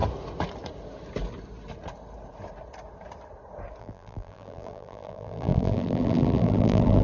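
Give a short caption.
Car wash equipment heard from inside a car's cabin: cloth mitter strips sliding over the foamed windshield and roof.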